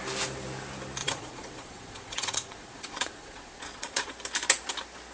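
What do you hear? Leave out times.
Light clicks and taps of the plastic lens panels and a small metal fitting as a vintage Christmas color wheel's center hub is fastened by hand.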